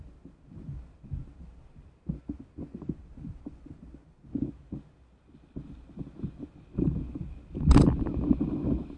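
Seawater sloshing and slapping against a paddle board close to the microphone, heard as irregular low knocks. It grows louder in the last few seconds as the board rides a small breaking wave, with one sharp knock about two-thirds of the way through.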